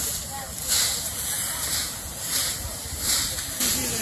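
Leaf rakes scratching through dry fallen leaves in repeated strokes, about one swish every three-quarters of a second, over a low rumble of wind on the microphone and faint voices.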